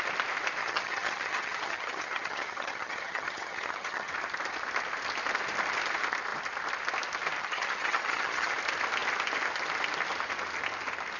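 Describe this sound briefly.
Audience applauding.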